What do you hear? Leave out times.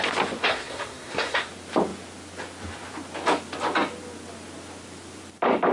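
A few scattered soft knocks and shuffles.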